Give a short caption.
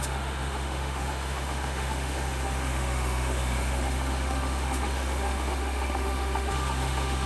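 Heavy diesel earthmoving machinery running steadily, a deep engine drone with a brief waver in the low hum a few times.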